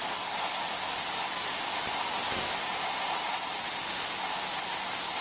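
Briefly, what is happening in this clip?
Plasma cutter (Tenya CUT 60C with AG60 torch) hissing steadily as its arc and air jet cut through 12 mm steel plate, running on the machine's built-in air compressor.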